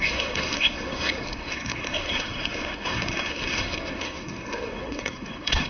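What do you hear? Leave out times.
Hand pruning shears snipping grapevine canes.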